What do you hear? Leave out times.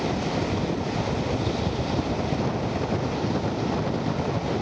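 Steady rush of wind over a microphone held out of an open carriage window, over the running noise of a diesel-hauled train at speed.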